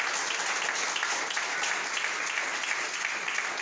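Congregation applauding: dense, steady clapping from many hands.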